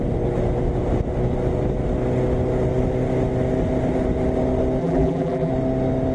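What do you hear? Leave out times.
Suzuki Hayabusa's inline-four engine pulling up through the gears.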